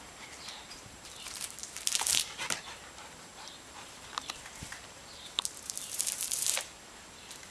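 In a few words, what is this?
water spray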